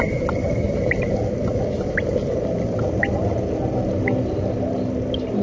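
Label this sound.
water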